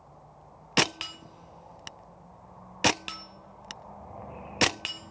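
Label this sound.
air rifle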